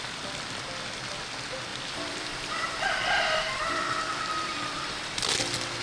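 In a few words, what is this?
rooster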